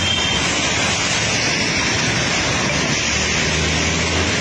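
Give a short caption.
Steady rushing noise of heavy rain and floodwater flowing across a road, with the low hum of vehicle engines as a truck and a bus drive through the water.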